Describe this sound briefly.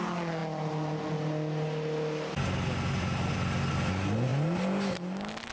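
Race car engines at high revs climbing a hillclimb course.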